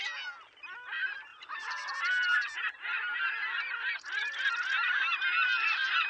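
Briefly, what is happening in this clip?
A large flock of birds calling at once, many overlapping calls.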